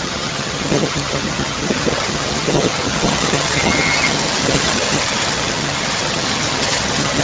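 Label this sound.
truck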